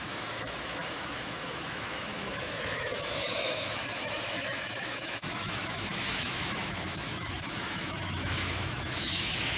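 Pressure-washer spray hitting a motorcycle's rear wheel, exhaust and underside: a steady hiss of water that swells a few times as the nozzle moves.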